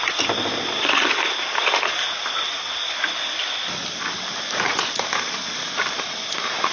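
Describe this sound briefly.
Coffee being made in a glass French press.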